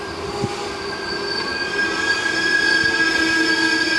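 Regional passenger train pulling into a station, wheels rumbling on the rails, with several steady high squealing tones from brakes or wheels that grow louder as it slows to stop.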